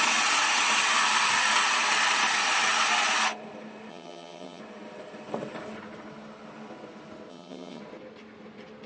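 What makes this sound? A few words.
lathe drilling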